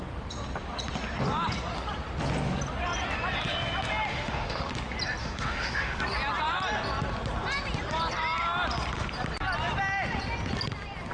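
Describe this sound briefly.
Footballers shouting and calling to each other across an outdoor pitch, several voices overlapping, with thuds of the ball being kicked.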